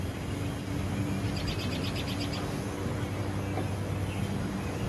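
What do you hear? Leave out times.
Outdoor ambience.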